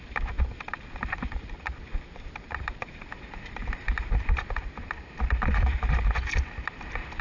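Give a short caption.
Mountain bike rattling and jolting down a rough dirt trail, heard through a helmet-mounted camera: a steady clatter of knocks and bumps, with low wind buffeting on the microphone that swells in places.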